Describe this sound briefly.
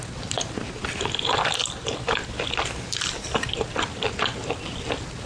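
Close-miked eating of spicy braised chicken: wet chewing and biting with many irregular quick clicks, in dense clusters throughout.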